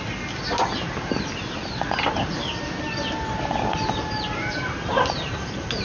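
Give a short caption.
Chickens calling.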